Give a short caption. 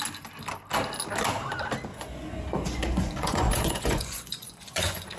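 A bunch of keys jangling in a front-door lock, with a run of clicks, clunks and knocks as the lock and lever handle are worked and the door is opened and closed.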